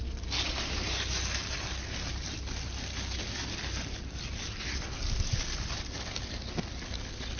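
Steady rustling of garden plant leaves.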